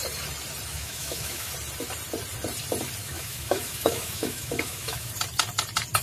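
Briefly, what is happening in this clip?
Hot oil sizzling in a wok as pieces of jamur so (melinjo mushroom) fry, stirred with a wooden spatula.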